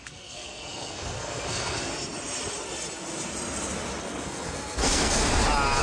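Jet airliner engines passing low on landing approach: a steady rush of engine noise that swells over the first two seconds and then holds. About five seconds in, it gives way abruptly to a much louder rush heavy in the bass.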